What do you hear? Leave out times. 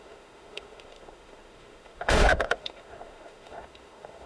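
Underwater, faint scattered clicks over a low hiss.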